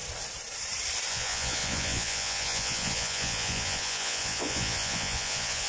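Water poured into a hot kazan over the fire, hitting the hot metal and frying food and throwing off steam with a steady hiss that swells about half a second in.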